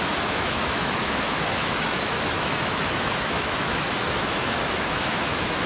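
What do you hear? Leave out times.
Steady rush of mountain-stream water flowing over rocks, an even noise without a break.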